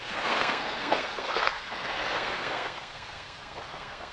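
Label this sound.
ocean waves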